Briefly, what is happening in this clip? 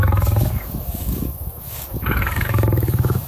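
Male lion roaring.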